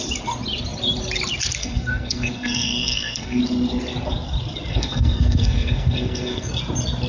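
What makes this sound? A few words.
bird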